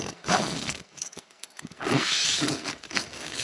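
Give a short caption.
Tent door zipper being pulled open in several strokes of differing length.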